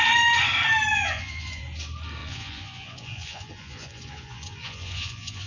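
A rooster crowing once, about a second and a half long, with the last note falling away.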